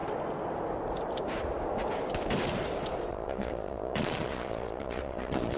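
Battle gunfire: sharp shots scattered over a steady haze of distant firing, with a cluster of louder shots about three and a half seconds in and a rapid run of shots near the end.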